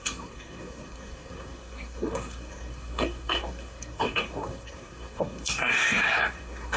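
Plastic soda bottle handled and drunk from: scattered small clicks and crinkles, a few gulps, then a short breathy exhale a little after five and a half seconds in, the loudest sound.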